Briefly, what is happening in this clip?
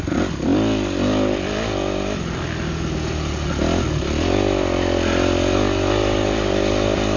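Yamaha 250F four-stroke single-cylinder dirt bike engine, heard close up from the bike, revving up and down repeatedly as it is ridden through the trail.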